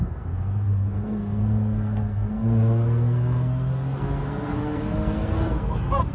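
2013 Ford Explorer's 3.5-litre V6 under hard acceleration through a muffler-deleted exhaust, its note climbing slowly in pitch with a brief change about two and a half seconds in.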